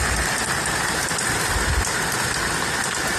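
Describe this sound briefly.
Heavy rain pouring down in a steady hiss, with scattered ticks of drops striking the window and sill, and a few faint low thumps.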